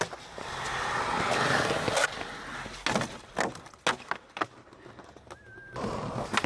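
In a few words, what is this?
skateboard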